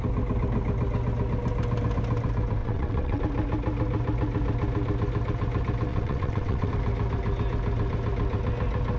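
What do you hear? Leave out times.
1946 Field Marshall Series 1 Mark 2's 5.1-litre single-cylinder two-stroke diesel engine running steadily with a loud, rapid, even beat.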